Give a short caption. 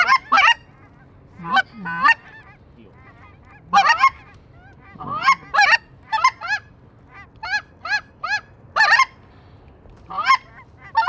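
Specklebelly goose calling.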